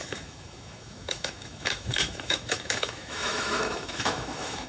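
Small unboxed items and packaging being handled: a quick run of sharp clicks and taps, then about a second of soft rustling.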